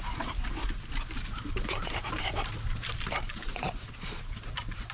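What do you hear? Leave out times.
Miniature shar pei panting close to its harness-mounted camera while walking, with its claws and paws clicking on wooden boardwalk planks.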